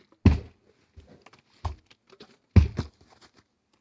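A plastic water bottle thudding down onto carpet as it is flipped: two heavy dull thuds and a lighter one in between, with small knocks.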